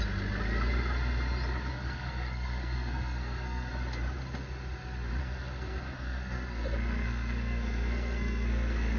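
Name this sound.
bulldozer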